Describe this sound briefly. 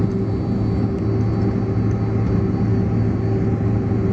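Boeing 767's jet engines running at taxi power, heard inside the cabin: a steady low hum with a held tone over it, unchanging throughout.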